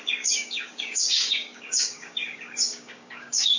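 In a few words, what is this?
bird pecking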